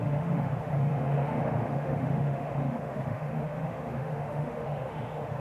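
Steady low rumble with a hiss over it, like distant traffic or wind, with no distinct events.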